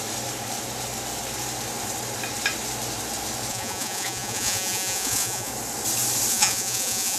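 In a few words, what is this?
frying pan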